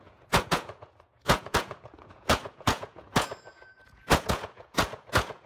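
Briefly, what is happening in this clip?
A handgun fired rapidly, mostly in quick pairs, in strings of shots separated by short pauses.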